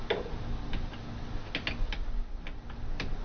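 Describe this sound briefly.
Scattered metallic clicks and clinks of hand tools and steering-shaft hardware as bolts are worked in the engine bay. Under them runs a steady low mechanical hum.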